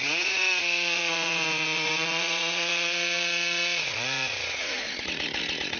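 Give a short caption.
Husqvarna 572XP two-stroke chainsaw with a 24-inch bar and freshly hand-filed chain, bucking a log into firewood rounds.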